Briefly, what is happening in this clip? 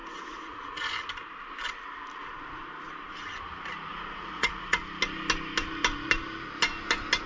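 Steel brick trowel working on a brick wall: scraping mortar and tapping bricks down into their bed.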